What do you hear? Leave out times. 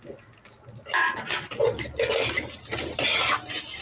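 A spatula scraping and stirring crumbly ground-soybean filling around a non-stick wok, in a series of quick, irregular strokes.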